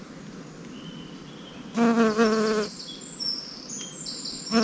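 A bee buzzing in flight close by, twice: a short buzz about two seconds in and another starting near the end, its pitch wavering slightly as it hovers at the sap running down the tree bark.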